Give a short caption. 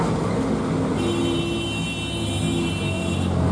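Road traffic on a steep hairpin: vehicle engines running with a deep steady hum. Vehicle horns sound over it several times.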